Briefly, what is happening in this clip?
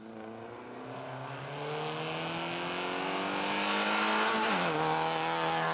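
Small hatchback race car's engine revving hard and falling back again and again as it accelerates and brakes between slalom cone gates, with tyres squealing in the tight turns.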